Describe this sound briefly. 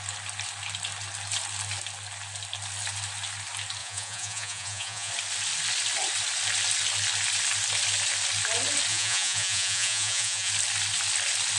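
Masala-coated anchovies (nethili) frying in hot oil in a pan.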